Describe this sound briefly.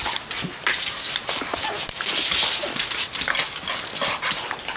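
Small dogs, a silky terrier and a chihuahua, scuffling at close range. Claws click and scrabble irregularly on a tile floor, with dog vocal noises mixed in.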